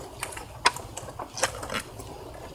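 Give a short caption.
Irregular clicks, taps and light rattles of hands working among the plastic intake manifold, wiring harness connectors and hoses of a VW 2.0T TSI engine bay, busier in a few stretches.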